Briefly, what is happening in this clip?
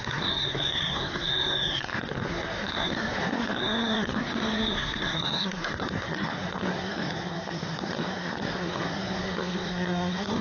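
Blade 350QX quadcopter's motors and propellers humming from on board, the pitch shifting as it manoeuvres, with many firework pops and crackles.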